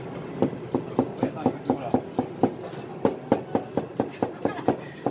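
Chinese cleaver chopping onion on a plastic chopping board: rapid, even knocks of the blade on the board, about four a second, starting about half a second in.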